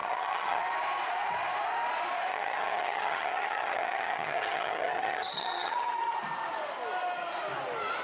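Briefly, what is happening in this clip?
A basketball dribbling and sneaker squeaks on a hardwood gym floor during live play, over the steady voices of a crowd in a large hall.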